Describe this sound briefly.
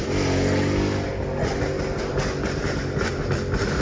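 Ford Mustang's exhaust, heard loud from inside the cabin.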